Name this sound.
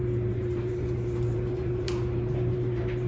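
hum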